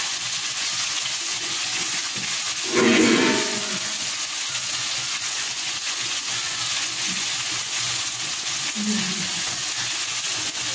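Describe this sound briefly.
Turkey meat and onions sizzling steadily in hot oil in an iron karahi, stirred with a spatula.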